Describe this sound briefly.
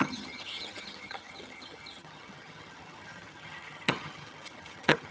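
Basketball bouncing on a concrete driveway as a dog bats it with its nose: a few sharp bounces.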